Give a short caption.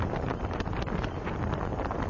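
Wind buffeting the microphone of a moving motorbike, over the bike's engine and road noise.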